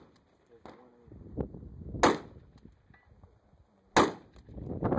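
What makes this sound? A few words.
gunshot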